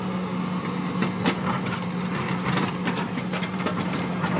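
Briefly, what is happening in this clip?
Hyundai crawler excavator's diesel engine running with a steady hum while the bucket digs into rocky soil.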